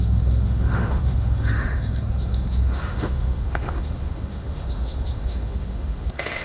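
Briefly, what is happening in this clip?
Wild songbirds chirping and trilling.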